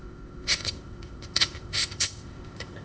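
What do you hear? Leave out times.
Knipex Cobra water pump pliers clicking as the jaws are worked and the push-button joint is moved through its settings: a handful of sharp metal-on-metal clicks.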